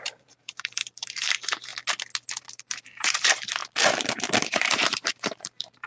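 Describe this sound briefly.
Foil trading-card pack being torn open and its wrapper crinkled.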